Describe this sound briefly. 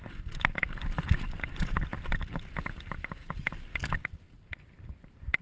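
Mountain bike rattling and clattering down a rough dirt singletrack: tyres over bumps and roots, chain and frame knocking, with wind rushing on the microphone.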